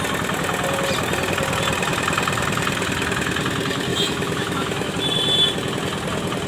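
An engine idling steadily amid street noise.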